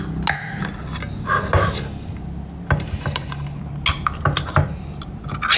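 Ring-pull easy-open lid of a tin can being pried up and peeled back by hand: a string of irregular sharp metal clicks and creaks as the scored lid tears open.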